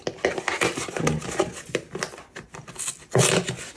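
Paper carton of coconut milk being pulled and torn open by hand: a run of small crackles and crinkles from the coated cardboard, with a louder tear about three and a half seconds in.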